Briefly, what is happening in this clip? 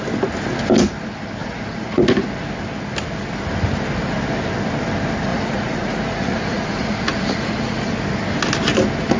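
Scattered clicks and knocks of hands handling the opened plastic body and wiring of a toy steam locomotive, over a steady low hum.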